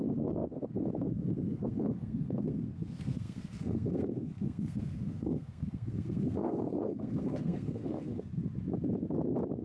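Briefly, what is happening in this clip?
Wind buffeting the microphone in loud, uneven low gusts that rise and fall, with a few brief higher rustles.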